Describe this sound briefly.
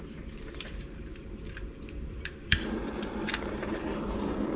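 Butane kitchen torch flame hissing steadily.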